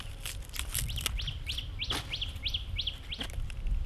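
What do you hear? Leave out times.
Crisp clicks and cracks of fresh leafy brassica stalks and leaves being handled by hand.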